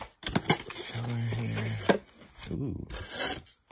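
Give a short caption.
Cardboard box and its flaps being handled and pulled open, with scraping, rustling and tapping of card and packaging.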